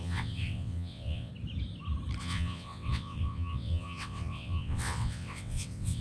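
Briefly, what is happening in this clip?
Birds chirping over a steady low rumble.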